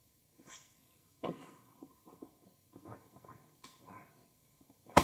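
Plastic fender-liner clip being worked loose by gloved hands, with faint scraping and small clicks, then one sharp snap near the end as it pops out.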